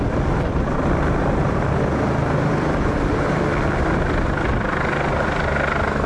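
Eurocopter EC145 twin-turboshaft helicopter flying low overhead and climbing away after takeoff, its rotor and turbines running loud and steady.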